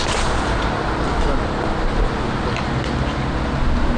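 Wind rumbling on the microphone, with a few faint clicks and rustles.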